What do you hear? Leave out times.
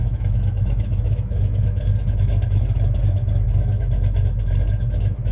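A 1970 Chevrolet Chevelle's 396 big-block V8 running steadily through headers and a dual exhaust, with a deep, even note and no sharp revs.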